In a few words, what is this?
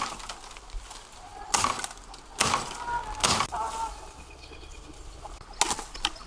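cracking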